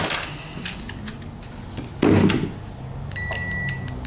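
Klein clamp meter's continuity beeper giving a steady high beep that cuts in and out as the test-lead tips are touched together, starting a little over three seconds in. The gaps are the meter failing to keep up. A single loud thump comes about two seconds in.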